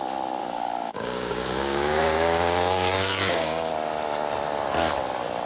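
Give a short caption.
A homemade scooter's Homelite 42cc two-stroke chainsaw engine revving under throttle as the scooter rides past. The pitch climbs, dips.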